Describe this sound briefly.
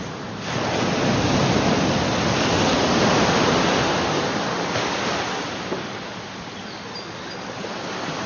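Ocean surf.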